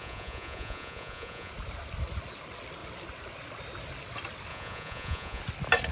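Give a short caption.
Outdoor creek-bed ambience: a steady low rumble with a faint hiss, like wind on the microphone.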